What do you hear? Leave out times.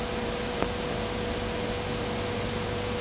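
Steady hiss with a constant electrical hum tone underneath: the noise of the recording chain, with no other sound.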